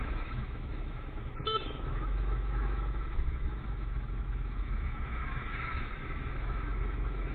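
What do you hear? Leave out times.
Motorcycle riding through town traffic: a steady low engine and road rumble.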